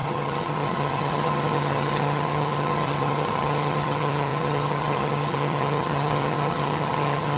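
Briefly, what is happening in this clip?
Central air conditioner's outdoor condensing unit running steadily, its compressor and condenser fan making an even, constant hum with a few steady tones over it.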